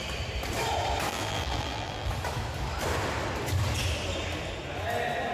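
Badminton play in a large indoor hall: sharp racket hits on the shuttlecock and players' feet thudding on the court, the loudest thump about three and a half seconds in, with voices calling in the background.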